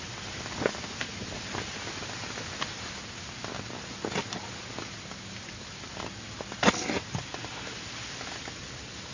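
Steady hiss of a snowstorm, with scattered clicks and knocks from handling fishing gear. The loudest cluster of knocks comes about six and a half seconds in.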